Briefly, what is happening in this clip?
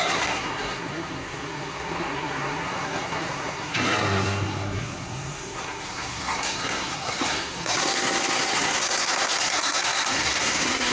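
Cordless drill running into the gunwale of a jon boat, its motor whirring steadily.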